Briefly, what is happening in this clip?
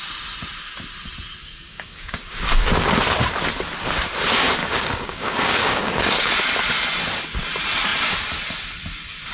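Air hissing out through the one-way valve of a self-inflating foam sleeping pad as it is rolled up tight and pressed down, coming in surges with each push.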